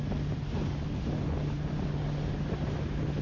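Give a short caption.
Fishing boat's engine running steadily under way, a constant low hum, with wind buffeting the microphone and a few splashes of waves against the hull.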